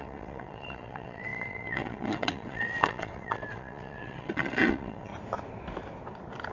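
A bird gives a few short, high whistled notes over steady outdoor background noise. Scattered soft clicks and crinkles come from a small plastic bag of slime mix being squeezed and kneaded by hand.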